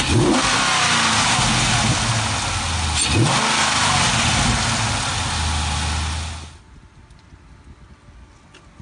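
Dodge Challenger Scat Pack's 392 cubic-inch (6.4 L) HEMI V8, fitted with an Airaid cold air intake, idling and blipped twice, the revs rising sharply and falling back each time, about a second and three seconds in. The engine cuts off suddenly about six seconds in.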